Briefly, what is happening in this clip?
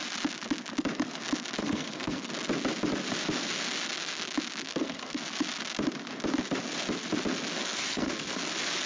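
Fireworks going off in rapid succession: a dense run of sharp bangs and pops from aerial bursts.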